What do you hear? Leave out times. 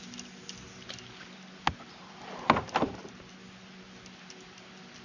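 Scattered knocks and clicks of fishing gear handled in a plastic kayak.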